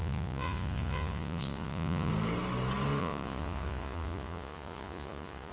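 A motor vehicle running close by: a low engine rumble that rises in pitch as it accelerates, then fades toward the end.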